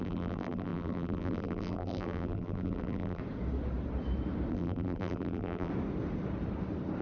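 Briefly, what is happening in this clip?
Kawasaki R68A subway train pulling out of an underground station.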